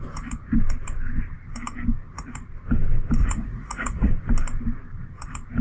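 Computer mouse button clicking repeatedly as items are selected one after another: short, sharp ticks, often in quick pairs, at irregular intervals.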